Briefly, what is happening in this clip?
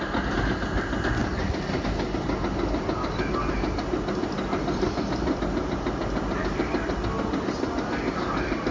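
R32 subway train running at speed along the track, heard from inside the car: a steady rumble of wheels on rails.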